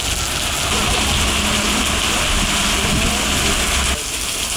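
Heavy rain pouring onto a wet street, a steady hiss, with a low rumble underneath that cuts off about four seconds in.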